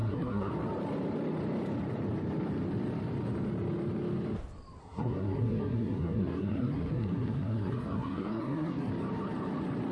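Go-kart engine running hard, heard from onboard the kart. About five seconds in it briefly drops away and its pitch bends before it picks up again, and it breaks off sharply just before the end.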